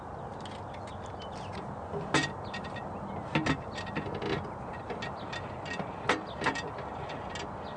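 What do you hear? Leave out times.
Screws and a hand screwdriver clicking and knocking against the aluminum floor of a mailbox as the screws are put in. There are scattered light ticks.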